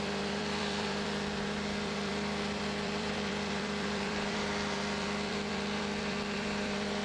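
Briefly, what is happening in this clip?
Powered parachute's engine and propeller running steadily at a constant drone while the aircraft climbs.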